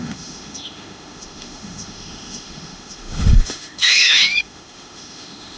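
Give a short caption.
Large niltava nestlings begging at the nest: a steady series of faint, high, thin calls.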